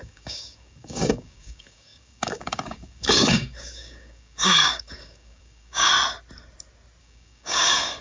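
A woman sighing and breathing out hard about five times, a second or more apart, over a pot of hot water during a steam inhalation. A couple of the breaths carry a low groan, the loudest about halfway through, as the hot steam stings.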